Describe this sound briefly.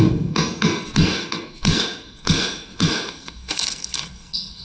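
A mallet striking the yoke of a tractor PTO shaft's universal joint while the new spider is fitted, knocking its bearing cups into place.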